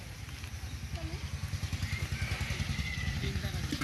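Low engine-like rumble made of fast, even pulses, growing louder toward the end: a small motor running.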